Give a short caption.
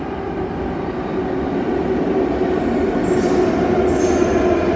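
Two coupled Tangara electric train sets arriving at an underground platform. The sound gets steadily louder as they approach and run alongside.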